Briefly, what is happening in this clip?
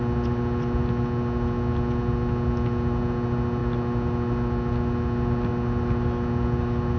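Steady electrical mains hum from the court's floodlights: an even low buzz with a stack of overtones, unchanging throughout.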